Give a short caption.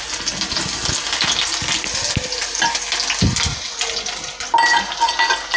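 Mustard seeds popping and crackling in hot oil in a small iron pan, with sharp pops scattered through a steady sizzle as sliced onion fries for the tempering.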